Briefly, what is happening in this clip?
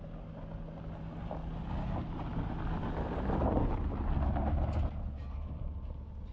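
1998 Toyota Starlet's small four-cylinder engine running with tyre noise on a dirt track.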